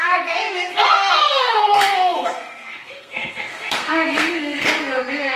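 Women chanting a cheerleading cheer with long drawn-out shouted words, punctuated by a few sharp hand claps.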